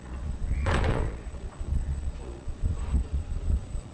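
A clunk about a second in as a desk telephone handset is put down on its cradle, followed by irregular low bumping.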